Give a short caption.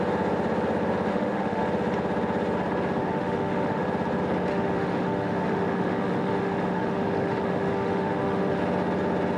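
Diesel engine of an SNCF B 81500 (AGC) railcar running, heard from on board.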